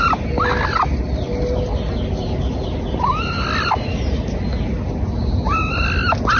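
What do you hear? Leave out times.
Muscovy duck giving short, soft chirping calls in scattered groups.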